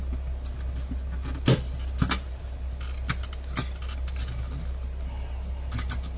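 Small clicks and taps of a disassembled Blackmagic Pocket 6K camera's metal internal frame and parts being handled and worked loose by hand, with one sharp click about one and a half seconds in and a few lighter ones after it. A steady low hum runs underneath.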